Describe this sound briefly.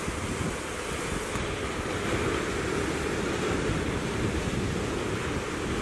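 Ocean surf breaking and washing over rock ledges: a continuous rushing that swells and eases, with wind rumbling on the microphone.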